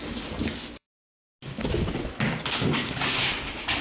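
Basenji puppy and a Shih Tzu–Yorkie mix scuffling in play. The sound drops out completely for about half a second, then irregular paw clicks and skitters follow on a hardwood floor, with a sharp knock about midway.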